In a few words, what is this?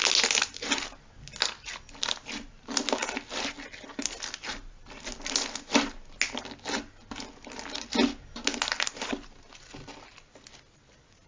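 slime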